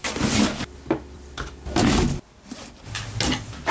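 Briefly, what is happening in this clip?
Handling sounds of a Point 65 Boblbee hard-shell backpack: a series of irregular knocks, clunks and rustles as the plastic shell and its straps are moved.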